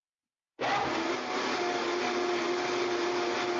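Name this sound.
blender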